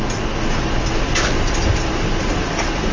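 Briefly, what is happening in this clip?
Heard from inside the cabin, a city bus's engine running in slow traffic.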